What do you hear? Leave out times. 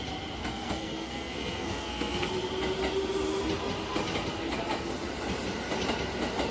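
Electric multiple-unit train pulling out and accelerating: the traction-motor whine climbs steadily in pitch while the wheels clatter over the rail joints and points. The clatter fades as the last car moves away.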